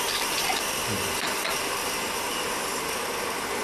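Two sharp clicks close together about one and a half seconds in, after a few faint ticks, over a steady hum.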